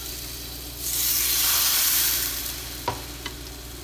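Chickpea-flour batter sizzling on a hot tawa griddle as it is spooned on and spreads, the hiss swelling about a second in and then easing off. A single sharp tap about three seconds in.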